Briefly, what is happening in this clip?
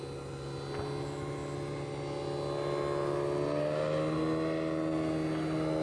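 Microlight trike's engine and pusher propeller running.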